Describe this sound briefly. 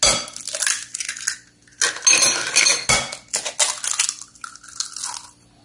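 Raw eggs cracked one after another on the rim of a glass mixing bowl: several sharp taps and knocks with shell crackle as each egg is broken and dropped in.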